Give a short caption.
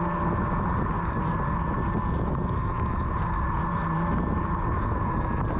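Onewheel XR electric hub motor whining as it is ridden, its tones drifting slightly up and down in pitch, over a steady rumble and wind noise on the microphone.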